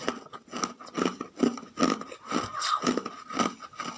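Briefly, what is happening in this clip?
Close-up crunching of hard white ice chunks being bitten and chewed, a dense, irregular run of sharp cracks and crumbling.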